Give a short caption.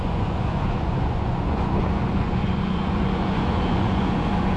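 Steady road noise and engine hum of a vehicle driving along a highway in traffic.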